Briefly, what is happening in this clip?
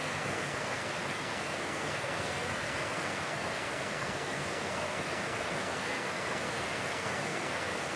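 Heavy, constant rain falling, an even steady hiss with no breaks.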